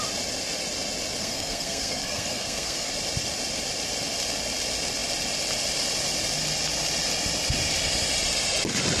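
TNT Fireworks Eternal Eruption consumer ground fountain burning, a steady hiss of spraying sparks. A few sharp pops come through it, two of them near the end.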